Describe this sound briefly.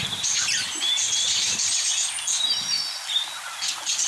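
A flock of budgerigars chattering and warbling without pause, a dense mix of quick high chirps and trills from many birds at once.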